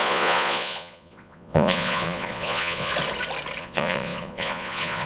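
Dry penne pasta is poured from its box into a pot of liquid and patters and splashes in for about a second. A wooden spoon then stirs it, sloshing the liquid and knocking against the pot about two seconds in and again near four seconds, each knock leaving a short ring.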